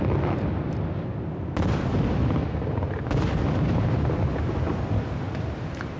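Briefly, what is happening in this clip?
Aerial fireworks display: shells launching and bursting in a rapid, uneven run of bangs.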